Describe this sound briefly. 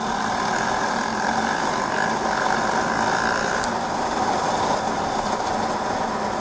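The two-stroke engine of a 2008 KTM 300 EXC enduro bike running under way, heard through a helmet-mounted camera.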